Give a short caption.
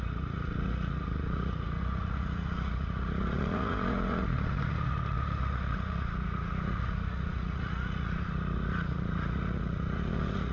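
Yamaha YZF450F four-stroke single-cylinder motocross engine running at low revs and idling.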